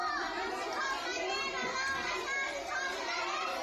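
Many children's voices at once: a classroom of schoolchildren talking or reciting over one another, with no single voice standing out.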